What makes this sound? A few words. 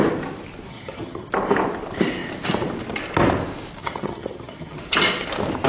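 table knocks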